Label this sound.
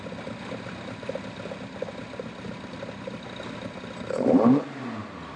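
car engine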